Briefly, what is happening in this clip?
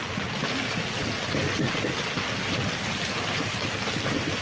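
Steady rain-like hiss.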